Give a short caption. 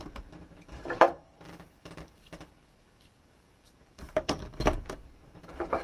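Power cable plugs being pushed into the outlets of a sauna heater control box, with the box and cables handled: two bouts of clicks, knocks and rustling with a quiet gap between them.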